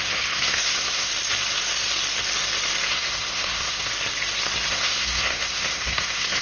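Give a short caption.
Food frying in a pan.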